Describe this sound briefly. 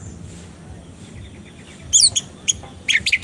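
Orange-headed thrush singing loudly in separate bursts of varied, fast whistled and trilled phrases.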